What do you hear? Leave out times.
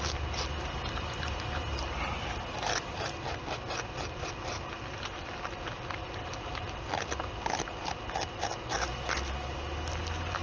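A North American beaver gnawing bark and cambium off a large tree trunk: irregular scraping clicks of its incisors on the wood, over a steady low rumble.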